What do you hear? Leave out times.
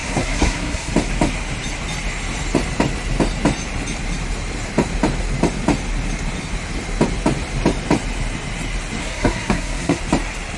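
South Western Railway Class 701 Arterio electric multiple unit pulling away and passing close by.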